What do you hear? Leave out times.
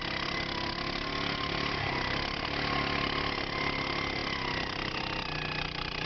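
Small gasoline engine of a two-man Maki earth auger running steadily under load as the bit bores into the ground.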